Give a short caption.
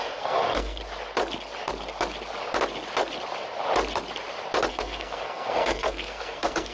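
Several pistols firing on a shooting range, about thirty shots at irregular, uneven spacing from a line of shooters, sometimes two shots close together.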